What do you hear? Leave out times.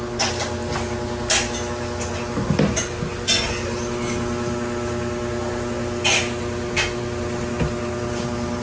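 Steady electrical hum, with scattered light knocks and clicks over it.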